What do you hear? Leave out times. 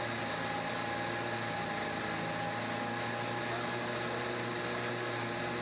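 Paddy straw grinder running steadily while dry straw is fed into it and blown out of the chute as chopped dust: a continuous machine hum and whir under a strong rushing hiss, with slight shifts as the load changes.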